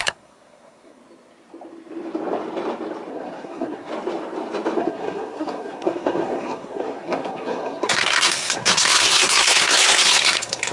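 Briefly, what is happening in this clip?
Kitchen sounds.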